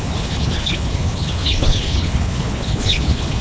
Countryside Birds Lambs Rhos Wales April 8am
All recorded whilst staying in a converted barn in Rhos, Wales. Recorded at 8am. Recorded on my Zoom H4N, there maybe some wind noise in places and maybe a very high flying jet, but mostly it is just the sound of nature. There is a nearby stream in the background too. These are the original uncompressed untreated files.
Hope it is useful to someone
Ambiance, ambience, ambient, atmosphere, bird, birds, birdsong, Countryside, evening, farm, field, field-recording, lambs, nature, sheep, spring, starling, Wales